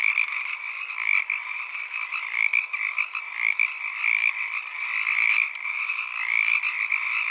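A chorus of many frogs calling at once, their short calls overlapping into a steady, dense din.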